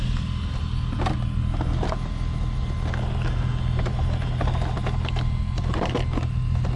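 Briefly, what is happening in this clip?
Hands handling the plastic body shell of an Arrma Fireteam RC truck: a scattering of plastic clicks and knocks.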